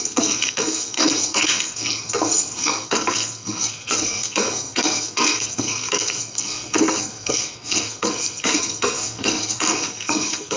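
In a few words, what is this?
spatula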